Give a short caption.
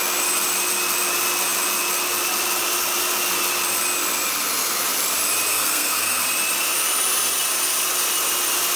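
A motor running steadily: a dense hiss with a high whine that drifts slowly up and down in pitch.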